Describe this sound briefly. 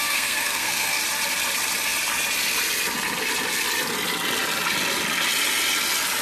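Post-1945 STOM Cardiff 146 toilet cistern being flushed.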